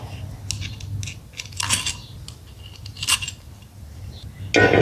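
Small metal parts being handled: a few faint clicks and rustles, then a louder metallic clatter near the end as a pneumatic push-button valve and its mounting bolts are fitted against a metal frame.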